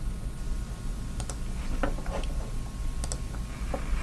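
Several light, scattered clicks from computer controls, over a low steady hum.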